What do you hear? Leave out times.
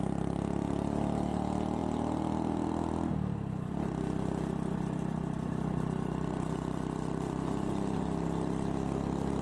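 2016 Honda Super Cub 110's single-cylinder four-stroke engine running through a Kitaco classic down muffler while riding, its pitch shifting with the throttle.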